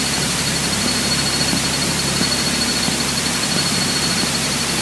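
Steady hiss from a Cessna 152's cockpit intercom and headset audio feed, with a thin constant high whine and a faint low hum beneath it.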